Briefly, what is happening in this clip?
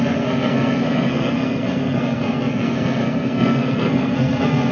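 Steady low mechanical hum with a light hiss, even in level and without breaks.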